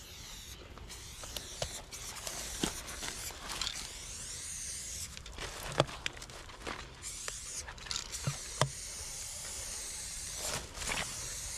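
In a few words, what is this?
spray can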